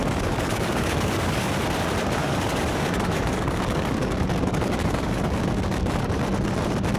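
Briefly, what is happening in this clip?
Caterham Roadsport race car's Ford Sigma four-cylinder engine running hard at racing speed, mostly buried under heavy wind noise on the microphone of the open cockpit.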